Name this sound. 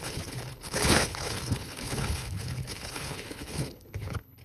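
plastic bag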